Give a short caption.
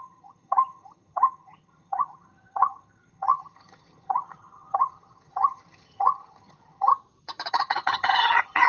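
White-breasted waterhen calling.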